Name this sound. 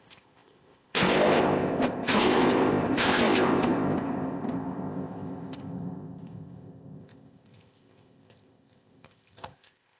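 shotgun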